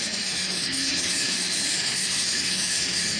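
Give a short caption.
MJ500 horizontal band sawmill running, its band blade cutting lengthwise through a log: a steady hiss of sawing over a low, even machine hum.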